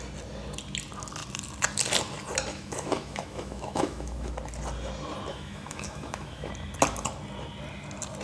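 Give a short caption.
Biting and chewing fried samosas and raw green chillies.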